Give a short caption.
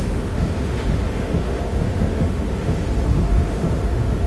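Room tone in a meeting room: a steady low rumble with a faint steady hum, and no distinct sounds.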